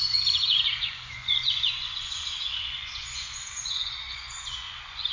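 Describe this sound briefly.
Several songbirds singing at once, a continuous tangle of short chirps and trills, over a faint low background rumble.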